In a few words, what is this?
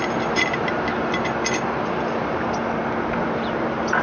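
eye bolt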